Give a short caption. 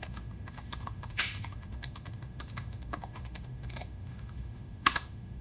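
Typing on a computer keyboard.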